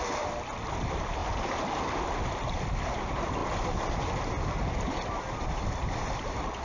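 Wind buffeting the microphone over the steady rush of water along the hull of a sailboat under way, with a heavy low rumble.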